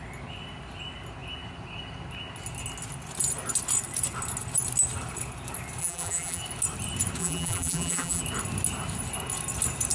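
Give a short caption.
A big dog and a little dog play-fighting, with dog whimpers and yips and scattered sharp sounds through most of it.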